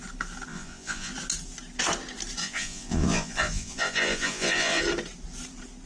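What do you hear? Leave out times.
Small bolts and nuts being hand-threaded through a black mounting plate: scattered light clicks, taps and rattles of the hardware and parts being handled.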